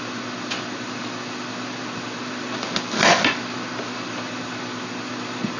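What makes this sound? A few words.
kitchen counter knock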